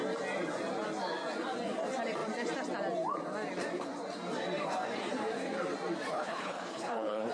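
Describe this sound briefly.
Spectators' overlapping chatter: several voices talking at once at a steady level, none of them clear enough to follow.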